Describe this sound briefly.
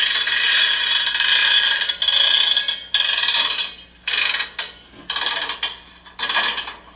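Ratcheting of a freight car's handbrake being wound on.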